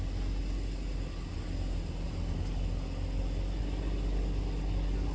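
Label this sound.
car traffic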